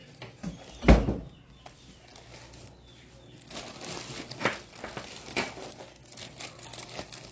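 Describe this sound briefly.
Plastic courier bag and bubble wrap being handled and opened, crinkling and rustling.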